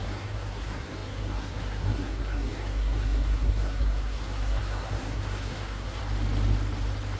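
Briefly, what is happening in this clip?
Small passenger water taxi under way, its engine running steadily with water washing along the hull; the low rumble swells and drops irregularly.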